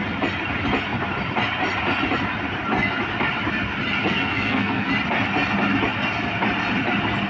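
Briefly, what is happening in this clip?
Passenger coaches of a departing train rolling past close by.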